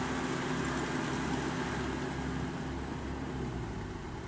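A combine harvester's diesel engine running steadily at idle, a low even hum that eases off slightly near the end.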